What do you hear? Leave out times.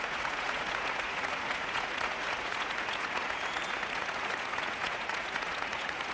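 A large audience applauding.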